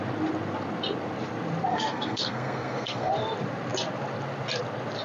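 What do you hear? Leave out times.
Two people eating rice and curry by hand: quiet chewing and moist mouth sounds, with scattered faint, sharp clicks and smacks at irregular intervals.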